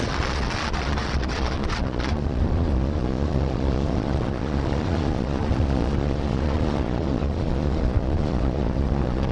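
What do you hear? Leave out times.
Motorboat under way: a steady engine drone under the rush of water along the hull, with wind buffeting the microphone.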